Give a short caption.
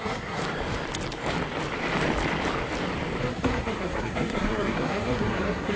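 Fat bike riding along a forest trail: a continuous rumble and rattle from the wide tyres rolling over the ground and the bike shaking over the bumps.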